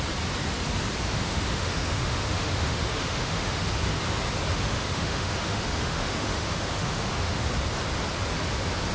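Small waterfall and river cascades rushing steadily over rock ledges, a continuous even roar of water.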